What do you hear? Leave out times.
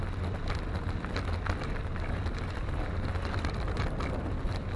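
Mountain bike rolling over a gravel trail: tyres crunching on grit and the bike and camera rattling over bumps, with a steady low rumble of wind on the microphone.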